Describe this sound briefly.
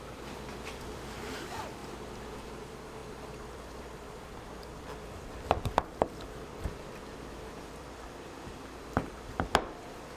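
Kitchen handling sounds: sharp knocks and clicks.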